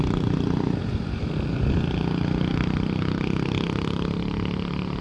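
A motor vehicle engine running steadily with a low hum.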